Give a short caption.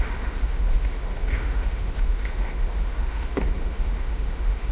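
Kayak paddle strokes in calm river water: the blade dips and splashes, with drips and scattered light clicks and knocks of the paddle, over a steady low rumble on the microphone.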